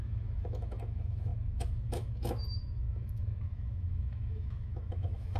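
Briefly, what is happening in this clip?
Scattered small clicks and ticks of a Phillips 1.5 precision screwdriver backing tiny screws out of a Xiaomi Poco X3 Pro's midframe, and of the screws being set down, over a steady low hum.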